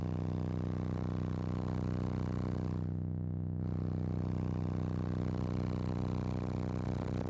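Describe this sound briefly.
Wall of twelve DB subwoofers in the car's cabin playing a steady 31 Hz test tone, heard as a loud, unbroken drone with a dense stack of overtones.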